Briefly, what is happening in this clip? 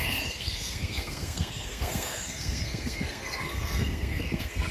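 A hand squeezing and kneading a ground wheat mixture in a clay pot, a soft gritty rustle, over a steady low rumble. Birds chirp faintly in the background.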